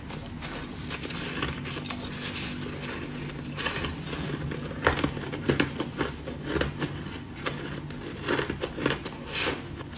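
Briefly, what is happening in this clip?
Close-miked crunching of shaved ice being bitten and chewed, with a metal spoon scraping and clinking in a metal bowl; irregular crisp crunches throughout over a low steady hum.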